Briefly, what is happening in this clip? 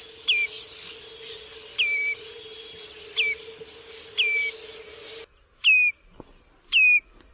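Common redshank calling.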